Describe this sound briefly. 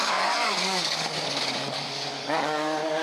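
Rally cars, Ford Escort Mk2s among them, driven hard past one after another, engines revving high with the pitch climbing and dropping through gear changes and lifts for corners.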